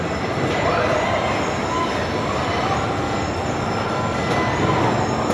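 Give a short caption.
Steady workshop background din of machinery and air noise.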